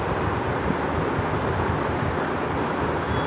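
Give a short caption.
Steady rushing background noise with scattered faint clicks and no speech.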